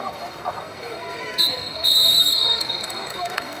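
A referee's whistle: a brief chirp about one and a half seconds in, then a louder, steady high-pitched blast about two seconds in, its tone lingering faintly afterwards. It stops the wrestling on the mat.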